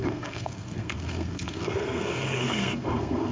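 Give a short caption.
A man eating rice and pork by hand: close, open-mouthed chewing with wet smacks and crunching, many sharp clicks throughout. Now and then comes the rustle of fingers mixing rice on a steel plate.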